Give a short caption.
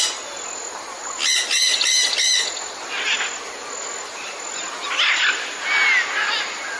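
A mix of birds chirping and calling over a steady background hiss.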